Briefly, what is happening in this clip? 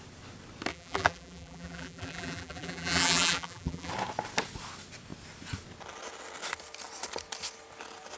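Snap-off utility knife slicing through thick vegetable-tanned leather on a cutting board: faint scratchy, rasping cuts.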